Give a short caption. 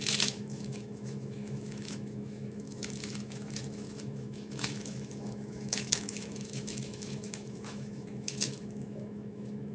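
Crisp, flaky layers of a freshly baked, hand-stretched Turkish börek crackling and crunching as it is pulled and torn apart by hand.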